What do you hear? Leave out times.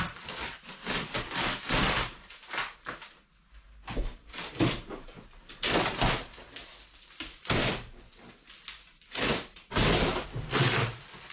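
Thin ceiling boards being pried loose and torn down with a crowbar: a long, irregular run of cracks, knocks and thuds as the panels split and come away.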